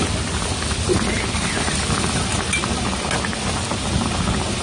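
Potato curry gravy boiling steadily in a pan with fritters simmering in it. Two short sharp clicks come about three seconds in.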